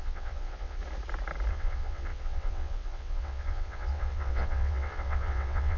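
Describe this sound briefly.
Steady low underwater rumble picked up by a camera in a waterproof housing as it moves through the water, with a faint steady hum over it and a few faint clicks.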